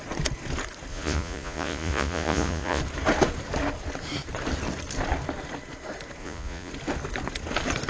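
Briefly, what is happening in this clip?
Electric mountain bike on a rocky trail: a dense, irregular clatter of small knocks and rattles from the bike and the rocks, over a steady low rumble.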